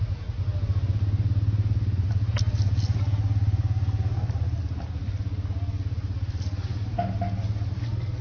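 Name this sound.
engine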